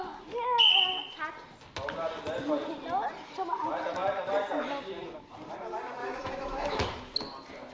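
Voices echoing in a large gym hall, with two brief high-pitched squeaks near the start and a sharp thump near the end.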